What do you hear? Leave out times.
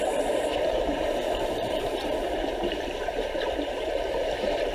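Underwater pool ambience heard through a camera housing: a steady rushing noise with scuba divers' exhaled bubbles.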